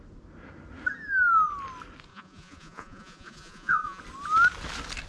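Two loud whistles: first a long one falling steadily in pitch, then a shorter one that dips and rises again. Light rustling and footfalls in the undergrowth come between them.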